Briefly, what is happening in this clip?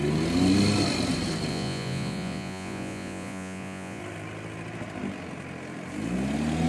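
Evinrude 4.5 hp two-stroke outboard motor running in a test barrel.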